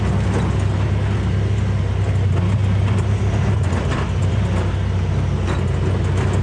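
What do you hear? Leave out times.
Honda Pioneer 1000-5 side-by-side's parallel-twin engine running steadily while driving a rocky gravel trail, heard from inside the cab, with tyres crunching over stones and scattered clicks and rattles.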